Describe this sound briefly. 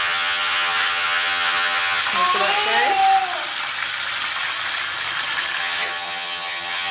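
Seasoned goat meat frying in oil in a stainless steel pan: a steady sizzle.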